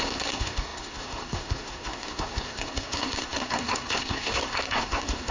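A small sponge dabbing yellow paint through a plastic stencil onto paper: a run of quick, light taps, sparse at first and busier from about halfway.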